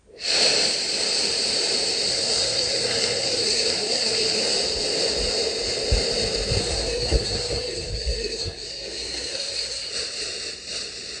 Sound effects > Human sounds and actions
Hissing (by Mouth)
a drawn-out hissing noise
Hiss, Hissing, Voice